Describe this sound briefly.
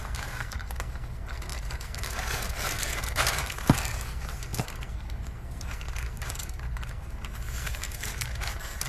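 Plastic courier mailer bag crinkling as it is pressed and handled.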